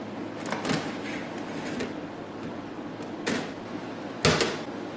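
Metal louvered fan shutter being worked into a wall opening: a few sharp knocks and rattles of its frame and louvers, about a second in, about three and a half seconds in and loudest about four and a half seconds in, over a steady low background hum.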